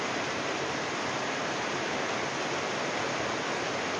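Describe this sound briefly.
Heavy typhoon rain pouring down steadily: a loud, even hiss with no let-up.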